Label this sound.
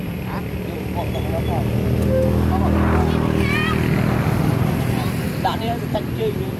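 vehicle engine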